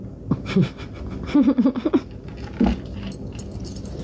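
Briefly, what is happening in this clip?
A woman laughing hard in breathy, panting bursts.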